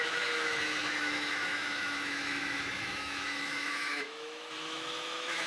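Angle grinder with a cut-off disc cutting through a steel front strut tube, giving a steady grinding hiss over the motor's whine. About four seconds in the disc eases off the metal, so the noise drops and the motor speeds up, then it bites back in a second or so later.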